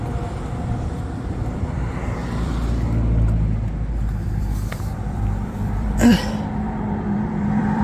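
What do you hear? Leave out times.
Steady road and tyre noise of a car driving, a low drone that swells and eases.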